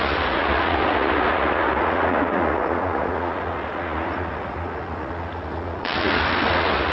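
The dying rumble of a Bofors 155 Bonus submunition warhead detonating on a target tank, over steady background noise. About five and a half seconds in, a second sudden, loud blast that dies away over about a second.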